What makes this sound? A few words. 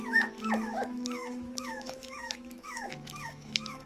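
puppy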